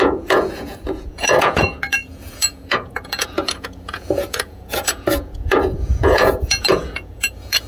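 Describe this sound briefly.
Wrench clicking and clinking on a starter's top mounting bolt as it is tightened a little at a time: irregular sharp metallic ticks and taps, with a few louder knocks.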